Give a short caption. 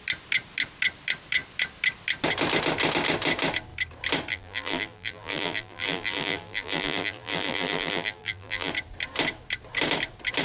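A clock ticking quickly and evenly.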